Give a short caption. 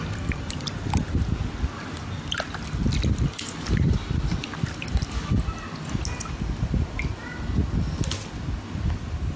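Kitchen knife chopping ginger on a wooden cutting board.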